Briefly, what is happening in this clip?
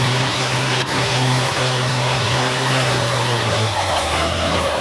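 Off-road rally truck's engine running at a steady pitch.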